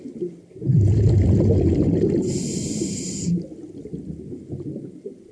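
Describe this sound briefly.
Scuba diver breathing through a regulator underwater.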